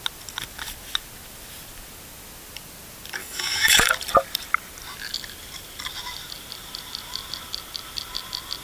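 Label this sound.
fishing lure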